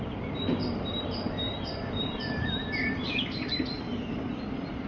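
Small birds chirping outdoors: a run of short high chirps about twice a second, then a brief cluster of varied chirps, over a steady low background rumble.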